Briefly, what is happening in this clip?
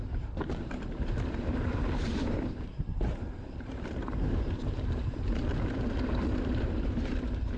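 Mountain bike being ridden along a trail: tyres rolling over a rough surface and wind on the microphone, with frequent knocks and rattles from bumps.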